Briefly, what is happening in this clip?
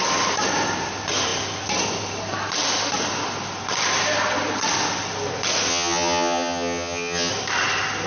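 Badminton rackets striking shuttlecocks, a dozen or so sharp hits at an uneven pace, each ringing on in a large echoing hall.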